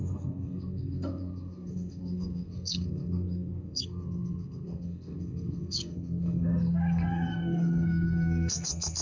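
Van Hasselt's sunbird (kolibri ninja) calling: fine, rapid trills of high ticking notes, broken by single loud, sharp down-slurred notes three times, then a quick burst of loud sharp notes near the end. A rooster crows in the background just before the end, over a low steady hum.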